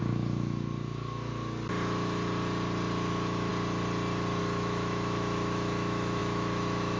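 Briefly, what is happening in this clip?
Hamworthy V250 two-stage marine air compressor running steadily as it builds air pressure.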